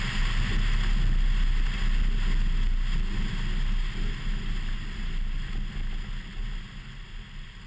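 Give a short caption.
Wind and airflow rushing over a camera mounted on a Cessna 172RG's tail during the landing and rollout, with a strong low rumble beneath.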